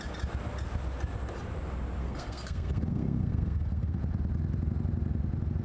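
SGM Diablo supermoto's motorcycle engine running in neutral, with a few light clicks in the first seconds; about three seconds in the engine note swells and it keeps running louder.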